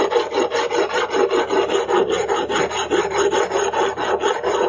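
Steel hand file rasping back and forth across the rusty steel socket rim of an old hoe head, filing off rust in quick, even strokes, several a second.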